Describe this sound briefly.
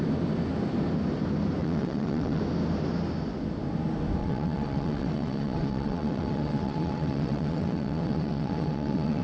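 Boeing 787-8's Rolls-Royce Trent 1000 turbofans running steadily at idle, a constant jet rush with a steady whine.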